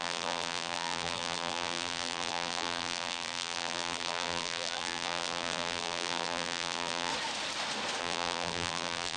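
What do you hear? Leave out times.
Heavy downpour mixed with hail pelting the ground: a steady, dense hiss with many fine pattering impacts, unchanging throughout.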